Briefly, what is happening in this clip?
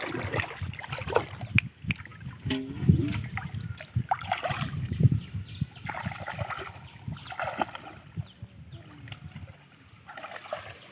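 Shallow water splashing and sloshing as a person wades and works among the water plants.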